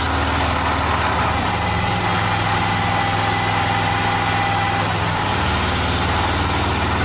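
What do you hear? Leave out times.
An engine runs steadily under load behind a hydraulically actuated asphalt spray bar.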